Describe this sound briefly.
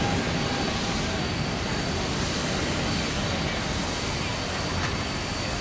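Jet airliner engines at high power as an Airbus A321neo climbs out after take-off.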